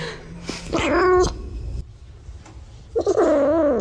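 Domestic cat meowing twice: a short call about a second in, then a longer one near the end that wavers up and down in pitch.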